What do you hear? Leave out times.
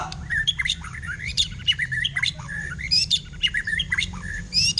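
Black-tailed white-rumped shama (murai batu) singing in its cage: runs of quick, repeated falling chirps and whistled phrases, over a steady low hum.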